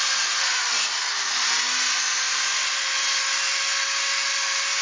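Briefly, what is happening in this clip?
Small corded electric rotary tool spinning an abrasive wheel against a steel motorcycle fuel tank, scouring off old paint and filler to leave a rough surface for primer.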